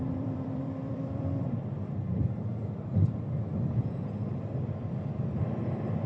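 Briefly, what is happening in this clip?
Steady road and engine noise heard from inside a car cruising on a highway. A steady humming tone underneath shifts pitch up or down a few times.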